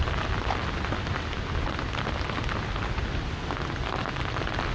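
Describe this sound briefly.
Steady rain with many sharp individual drops tapping on an umbrella overhead, and a low rumble of wind underneath.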